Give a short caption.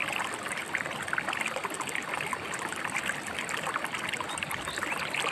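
A babbling river: water trickling and splashing in a steady, dense rush.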